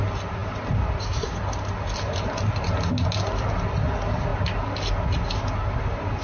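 Origami paper rustling and crinkling as it is handled and its flaps are tucked together by hand: a scatter of soft, crisp scratches and clicks over a low steady hum.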